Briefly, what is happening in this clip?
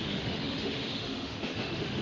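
CP intermodal freight train's double-stack container cars rolling past at close range: a steady rumble of steel wheels on the rails, with repeated clicks and knocks from the wheels and cars.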